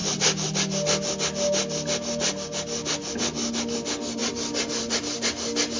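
Fast, forceful rhythmic breathing by one person: short sharp breaths in and out, several a second at an even pace, each exhale pumped by pulling the belly in, as in kapalabhati (breath of fire).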